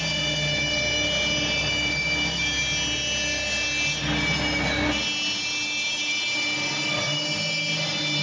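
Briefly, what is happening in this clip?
Laguna Swift CNC router routing 1/2-inch plywood: the spindle's steady high whine over the noise of the bit cutting, with a lower tone that comes and goes as the head moves.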